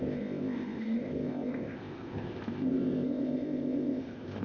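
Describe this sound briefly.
Dirt bike engine ridden hard across sand, heard close from the rider's own bike. Its pitch climbs and drops again and again as the throttle opens and closes through the gears.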